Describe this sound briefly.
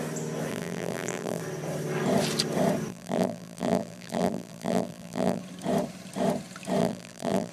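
A small motor runs with a steady hum.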